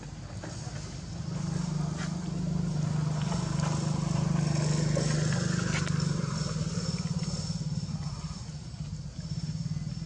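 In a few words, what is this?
vehicle engine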